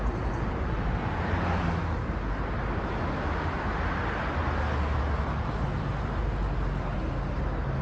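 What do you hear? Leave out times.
Steady road traffic noise with a low engine hum, as vehicles pass by in several slow swells.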